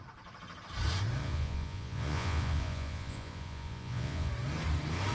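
A car engine accelerating, growing louder about half a second in, its pitch climbing twice, then cutting off suddenly near the end.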